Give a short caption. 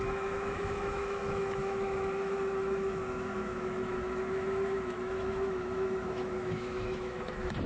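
Twin outboard motors running steadily at low speed, a constant hum with wind noise on the microphone.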